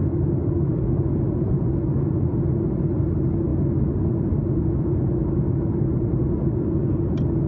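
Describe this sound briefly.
Steady cabin noise of a Boeing 737 MAX 8 in flight: the constant rumble of its CFM LEAP-1B engines and the airflow over the fuselage.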